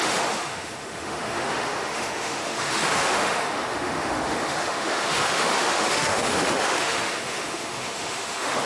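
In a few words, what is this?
sea waves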